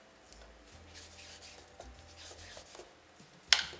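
Hands rubbing and smoothing sugarpaste (fondant) down the sides of a cake, opening out pleats at the base, with a soft, irregular handling noise. A single sharp tap about three and a half seconds in.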